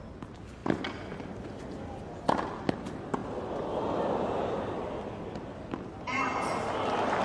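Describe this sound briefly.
Tennis rally on a hard court.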